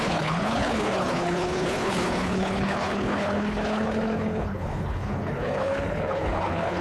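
Drift cars' engines revving up and down as the cars slide sideways through a corner in a tandem run, over a loud rushing noise that eases about four and a half seconds in.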